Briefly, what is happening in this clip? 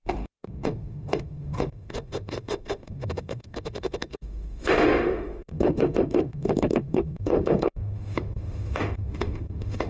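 Kitchen knife cutting through raw chicken breast, green bell pepper and tomato on a cutting board.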